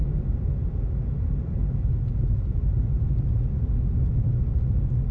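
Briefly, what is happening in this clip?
Road noise inside a moving car: a steady low rumble of engine and tyres, with two brief dropouts in the sound.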